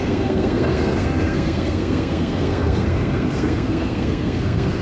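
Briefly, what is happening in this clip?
Canadian National double-stack container freight train rolling past: a steady rumble of well-car wheels on the rails, with a few sharp clicks along the way.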